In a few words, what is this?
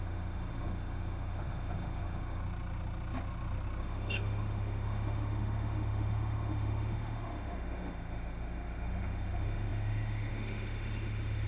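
diesel engine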